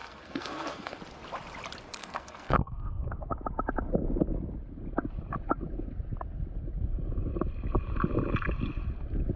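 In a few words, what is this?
river water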